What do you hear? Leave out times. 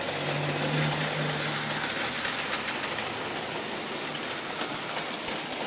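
Märklin model trains running on the layout.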